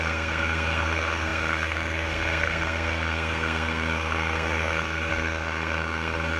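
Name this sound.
paramotor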